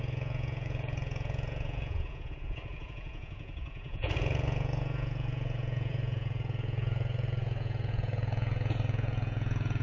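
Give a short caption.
The Honda GX160 single-cylinder engine of a home-built hydrostatic snow plow running steadily while it works.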